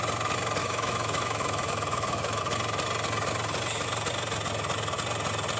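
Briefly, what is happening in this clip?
LML Vespa Select 2 scooter's two-stroke single-cylinder engine running just after starting on the first kick, its carburettor and air filter freshly cleaned.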